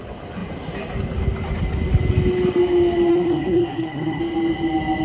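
Southeastern Class 376 Electrostar electric multiple unit running past along the platform: a rumble of wheels on the track and an electric motor whine that slowly falls in pitch. It grows louder to a peak about halfway through.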